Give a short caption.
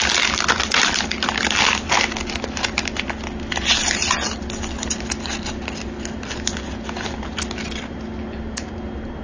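Thin plastic bread wrappers being crinkled and torn open by hand, in three loud bursts.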